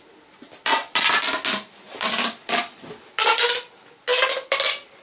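Plastic pop tube (corrugated fidget tube) being stretched and pushed together again and again. Its ridges snap open and shut in about seven short rattling bursts of pops.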